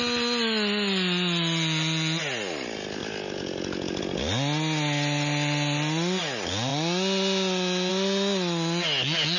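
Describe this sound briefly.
Chainsaw cutting through a Douglas fir trunk, its engine pitch dipping as the bar bites into the wood and rising again, over and over.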